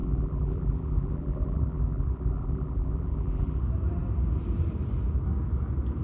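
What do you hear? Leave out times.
Steady low background rumble of room noise with no distinct events.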